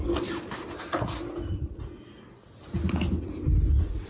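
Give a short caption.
Stiff pages of a photo album being handled and turned: rustles and crisp clicks.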